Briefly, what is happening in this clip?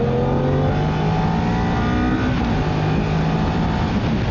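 A 650cc sportbike engine revving up.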